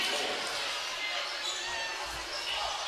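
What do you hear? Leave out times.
Indoor gym background: crowd chatter echoing in the hall, with a basketball bouncing on the hardwood floor a few times.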